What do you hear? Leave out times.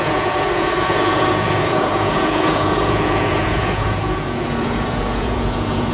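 MTZ-82 Belarus tractor's four-cylinder diesel engine running steadily under way, heard from inside the cab.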